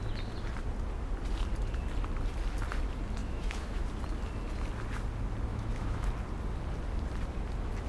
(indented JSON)
{
  "title": "dale, Piramida, Slovenia - slow walk",
  "date": "2013-04-24 17:16:00",
  "description": "dry leaves, wind, birds, small dry things falling down from tree crowns, distant creaks, train ...",
  "latitude": "46.58",
  "longitude": "15.65",
  "altitude": "379",
  "timezone": "Europe/Ljubljana"
}